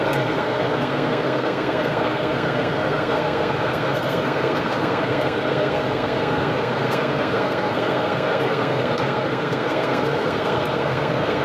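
Steady whir of a laminar-flow clean-bench blower fan, with a few faint small ticks from handling.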